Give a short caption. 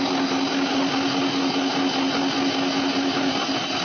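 Wooden-clog hollowing machine running, its cutters boring out the insides of two clogs: a continuous dense cutting noise over a steady motor hum.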